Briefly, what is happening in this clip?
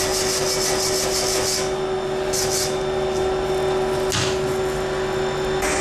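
MIG welding arc on aluminium, 1.2 mm ER5356 wire under pure argon at 200 A.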